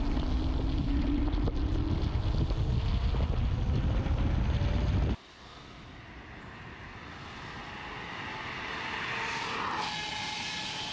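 Nami Burn-E 2 electric scooter's dual hub motors whining at a top-speed run, the whine rising steadily in pitch as it accelerates, under heavy wind noise on the microphone. About five seconds in, the wind noise cuts off abruptly; a quieter, higher motor whine carries on, climbing slightly and then easing off.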